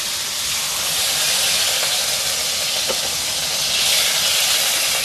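Chicken pieces sizzling in hot oil in a steel wok over a gas flame: a steady hiss that grows a little louder about four seconds in.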